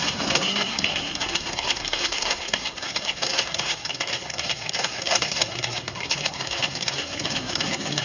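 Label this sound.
sewing machine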